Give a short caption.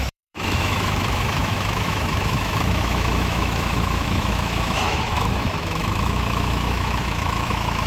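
Forklift engine running steadily during container loading.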